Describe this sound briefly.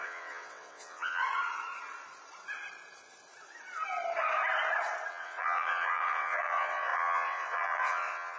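A pack of coyotes yipping, barking and howling in bouts of overlapping calls, with brief lulls.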